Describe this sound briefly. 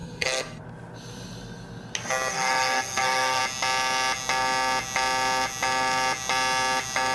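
TIG welding arc on an aluminum 13B rotor housing, filling a hole eaten by corrosion.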